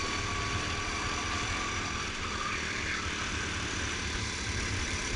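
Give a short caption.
Single-cylinder go-kart engine heard from onboard the kart, its pitch rising and falling with the throttle through the corners over a steady low rumble.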